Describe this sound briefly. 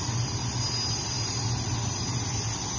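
BAE Hawk jet's engine running steadily, a high whine of several steady tones over a low rumble.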